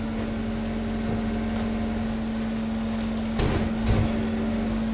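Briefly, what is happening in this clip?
Hydraulic waste press running while it compacts a load of mixed industrial waste.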